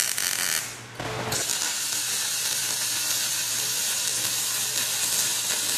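MIG welder arc crackling and hissing steadily as a bead is run on steel. The sound drops out briefly about a second in, then the same crackle carries on from a second weld.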